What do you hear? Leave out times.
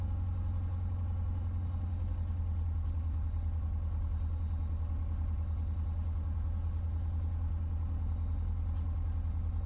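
A 1977 Cessna 150's four-cylinder Continental O-200 engine and propeller running at low power while taxiing, heard inside the cabin.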